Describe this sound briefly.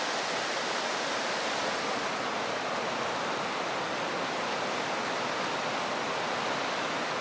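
Rushing river rapids: a steady hiss of water running over rocks.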